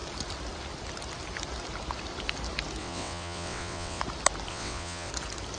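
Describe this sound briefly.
Heavy rain falling steadily on the forest.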